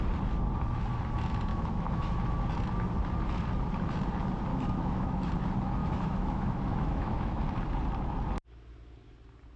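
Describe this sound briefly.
Fat-tire e-bike riding along a paved trail: steady tyre and drivetrain hum with wind rumble on the microphone.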